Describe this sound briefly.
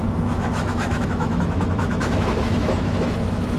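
Leather being rubbed and scraped with a hand tool and cut leather pieces shuffled on a workbench: an uneven rustling and scraping with scattered light clicks. A steady machine hum runs underneath.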